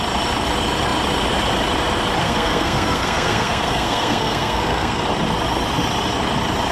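City bus idling at a stop: a steady engine rumble with a faint, even high whine over it.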